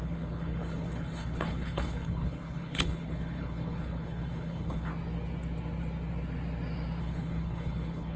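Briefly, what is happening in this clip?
Light clicks and taps of plastic wiring connectors and harness being handled by hand: a few scattered ones.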